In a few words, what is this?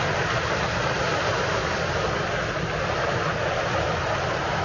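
ocean waves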